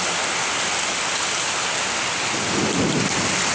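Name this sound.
rain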